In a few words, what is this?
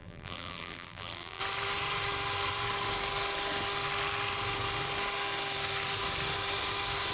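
electric mixer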